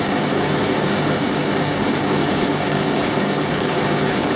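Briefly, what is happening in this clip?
Laser marking machine running with a steady fan-like hum.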